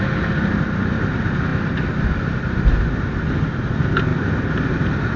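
Steady background traffic noise from vehicles waiting at the intersection, with a few faint clicks and a soft knock.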